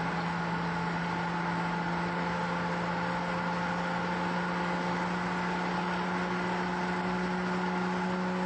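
Pentair IntelliFlo VF variable-speed pool pump motor running steadily in its priming mode, a constant hum with several steady tones, slowly getting louder.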